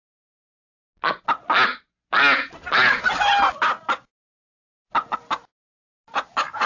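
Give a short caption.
A flock of chickens calling.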